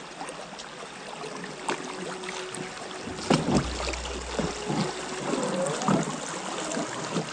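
Water lapping and splashing against a small boat on a river, with a few scattered knocks.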